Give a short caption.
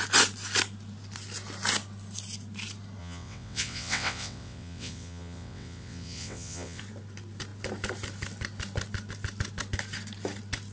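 Whipped-cream powder sachet crinkling and rustling in the hand as it is opened and emptied into a glass bowl.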